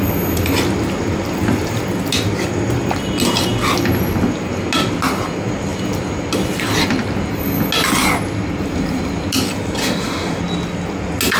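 A spoon stirring a thick eggplant, potato and tomato curry in an aluminium pressure cooker, clinking against the side of the pot every second or so. The loudest clinks come a little past two-thirds of the way through and just before the end.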